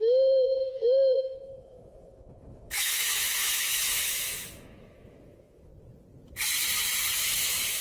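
A loud wavering tone that swoops up and down three times and stops about two seconds in, then two long hisses, each starting suddenly and fading away over about two seconds.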